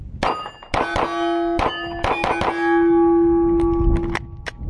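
A CZ 75 Compact L 9mm pistol fired at steel plate targets: a quick string of about eight shots, then two more after a short pause, each hit setting the steel plates ringing. One low ring hangs on for over a second between the strings.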